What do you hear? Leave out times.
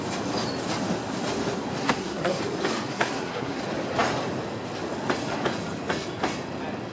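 Empty Herzog freight cars of a passing freight train rolling by: wheels clicking over rail joints in frequent, irregular sharp clicks over a steady rolling rumble.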